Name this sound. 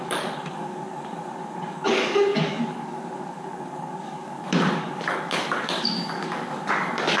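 table tennis ball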